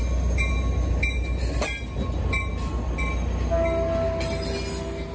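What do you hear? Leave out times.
Caltrain diesel locomotive approaching and passing close by, its engine rumble building as it nears, with a rapidly repeated high ringing throughout.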